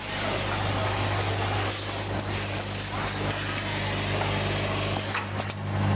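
Packaging machinery running with a steady low hum under an even, noisy hiss.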